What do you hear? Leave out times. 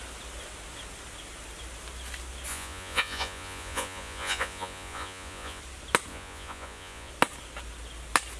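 A cleaver blade chopping bamboo sticks on a wooden stump.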